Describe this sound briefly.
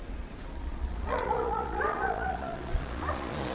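A small dog barking over and over in quick runs of short, sharp yaps.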